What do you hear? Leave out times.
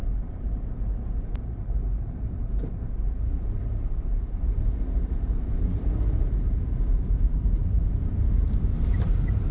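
Steady low rumble of a car driving on an expressway, mostly road and tyre noise with engine.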